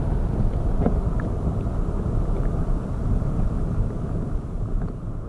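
Muffled low rumble and sloshing of tide-pool water, heard through a GoPro held underwater, with a few faint clicks.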